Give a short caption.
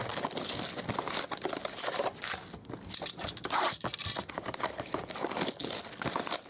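Cellophane shrink wrap crinkling and tearing as sealed trading-card boxes are unwrapped, with the cardboard boxes and packs being handled. There are many small clicks and rustles, irregular and continuous.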